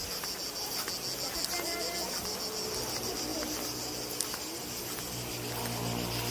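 Insects chirring steadily in a high, pulsing drone. A low steady hum comes in near the end.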